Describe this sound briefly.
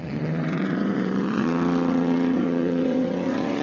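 Several Stadium Super Trucks' V8 race engines running at speed, revving up and down as they shift and pass. The sound dips briefly.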